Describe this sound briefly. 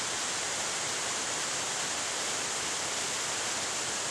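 Waterfall: a loud, steady rush of falling water, even and hissy with no breaks.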